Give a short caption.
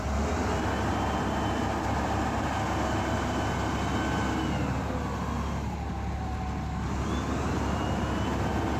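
Case wheel loader's diesel engine working under load, its speed rising and falling several times as the machine pushes into and lifts a bucket of brush and debris.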